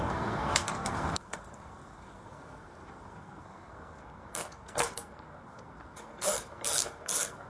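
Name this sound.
ratchet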